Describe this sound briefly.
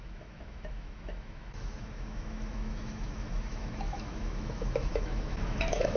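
Bourbon poured from a plastic measuring jug into a glass jar of cherry pits, the pour sound growing steadily louder as the jar fills.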